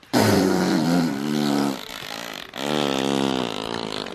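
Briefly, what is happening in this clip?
A young girl blowing two long, buzzing raspberries with her lips, imitating fart noises.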